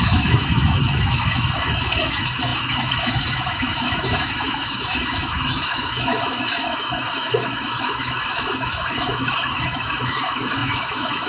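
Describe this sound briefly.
Shallow river water rushing and splashing over boulders in a small rocky cascade, a steady rush.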